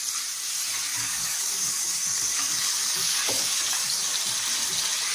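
Cobia fillets sizzling in a hot skillet, a steady hiss, being seared on the second side just after the flip.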